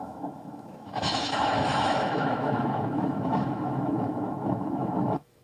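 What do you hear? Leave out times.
Recorded thunder played from a DY-HV20T MP3 sound module.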